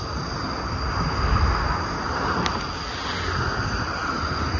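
A motor vehicle passing at a distance: its engine and road noise swell to a peak midway and then fade.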